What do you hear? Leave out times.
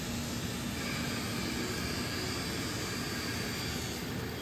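Haas ST-35Y CNC lathe running with flood coolant spraying against its door window: a steady rushing noise under a low, even hum.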